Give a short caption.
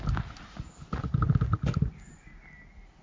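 Footsteps on a floor littered with rubble and debris.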